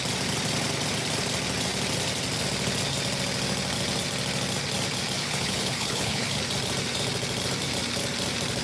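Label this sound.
motorcycle engine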